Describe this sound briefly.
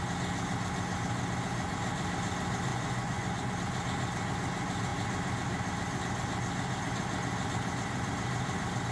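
Detroit diesel engine of a 2015 Peterbilt 389 glider truck idling steadily, freshly cranked and warming up.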